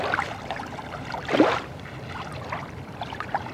Lake Luodis, Lithuania, shore
sunny and windy day. at lakeshore